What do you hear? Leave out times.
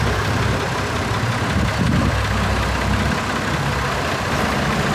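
Diesel farm tractor engines running as tractors drive past close by.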